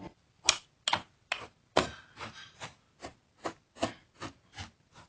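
Hooves of a toy horse figure tapping and scuffing on a green grainy arena floor as it is moved along in a trot: light, irregular clicks, about three a second.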